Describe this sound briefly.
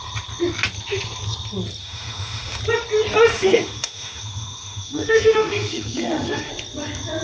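Crickets trilling steadily as one unbroken high note.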